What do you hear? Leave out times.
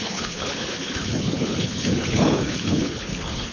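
Riding a Surly single-speed bike on a dirt trail: wind buffeting the microphone over the rattle and rumble of the tyres on the ground.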